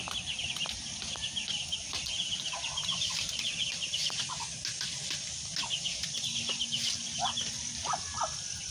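Ducklings peeping in quick runs of short, high notes, with a few lower calls a little past the middle and scattered sharp clicks.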